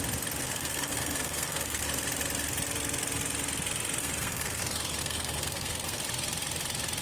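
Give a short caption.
Hyundai ix35's 2.0-litre four-cylinder engine idling steadily.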